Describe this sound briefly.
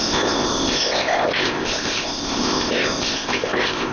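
Pneumatic screen printing machine for round bottles cycling.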